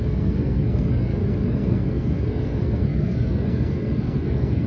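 A steady, loud low rumble.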